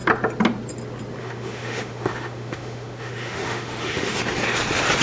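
Handling noise from a fountain pen being lifted out of a glass inkwell after filling: a quick run of small clicks and taps, then a rising rustling hiss that stops suddenly, over a steady low hum.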